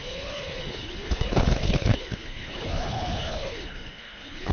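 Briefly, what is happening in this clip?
FPV racing quadcopter's brushless motors and propellers whining, the pitch swooping up and down with each throttle change, over a rushing hiss and a steady high-pitched tone.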